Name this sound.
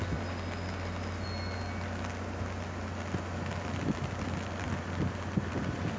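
diesel locomotive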